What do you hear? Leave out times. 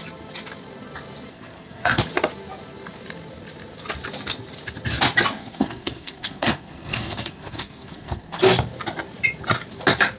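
Irregular metallic clanks, knocks and clinks of hand tools and the metal parts of a clothes iron being worked at a bench vise and set down during dismantling. There are a dozen or so sharp hits, a few ringing briefly.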